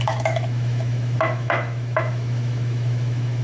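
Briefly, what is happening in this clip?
Kitchen clinks.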